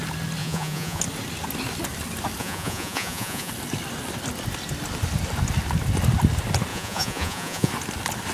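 Hoofbeats of a two-year-old colt loping on soft arena dirt, a run of dull thuds. A low rumble swells between about four and a half and six and a half seconds in.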